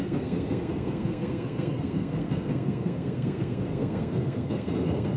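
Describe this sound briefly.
New York City 7 train R188 subway car running, heard from inside the car: a steady loud rumble and clatter of wheels on the rails.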